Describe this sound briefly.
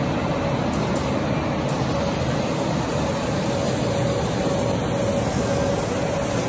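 Y1610 CO2 laser fabric-cutting machine running while it cuts, a steady rushing machine noise with a constant mid-pitched tone through it.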